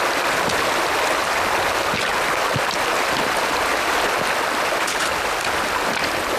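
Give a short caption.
Shallow, rocky stream rushing steadily over stones. Scattered sharp clicks and knocks run through it as boots land on the stones while wading across.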